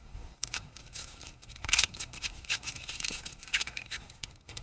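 Crinkling and rustling of a wrapping being handled and pulled off a small stainless cup, a quick, irregular run of sharp crackles.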